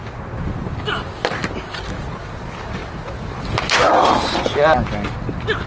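Sharp single cracks of a baseball meeting a bat or popping into a catcher's mitt during live pitching: one about one and a half seconds in, another near four seconds, and a last one at the very end as the batter swings.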